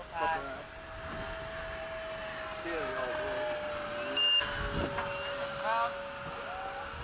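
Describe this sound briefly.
Electric ducted fan of a Freewing 80mm MiG-21 model jet whining in flight.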